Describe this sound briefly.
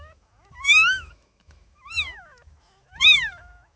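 Newborn puppy crying.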